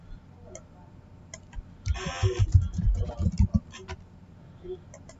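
Scattered light clicks, with a louder burst of noise and low thumps from about one and a half seconds in that stops about three and a half seconds in.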